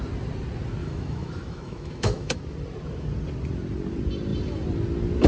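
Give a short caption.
Steady low rumble of a motor vehicle.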